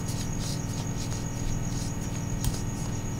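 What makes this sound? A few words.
computer mouse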